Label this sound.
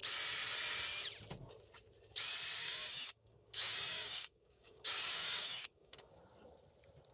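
drill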